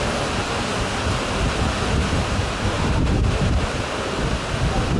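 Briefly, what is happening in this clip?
Steady outdoor hiss from a stadium with no crowd.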